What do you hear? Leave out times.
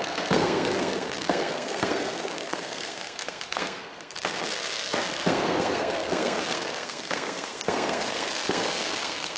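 New Year's Eve fireworks: a dense, continuous barrage of firecrackers and rocket bursts.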